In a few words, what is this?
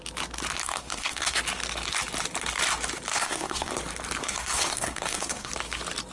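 card pack wrapper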